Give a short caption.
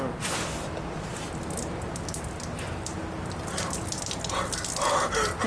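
Water poured from a plastic bottle over a person's head, splashing and dripping.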